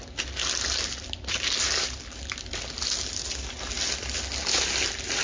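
Clear plastic wrap around a rolled diamond painting canvas crinkling and tearing as it is pulled open by hand, in a run of short irregular rustles.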